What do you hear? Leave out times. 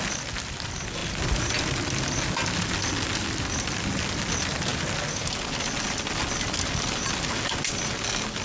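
Burning lump charcoal tipped out of a metal chimney starter.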